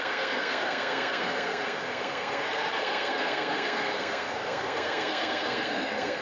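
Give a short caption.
EU07 electric locomotive departing and passing close by.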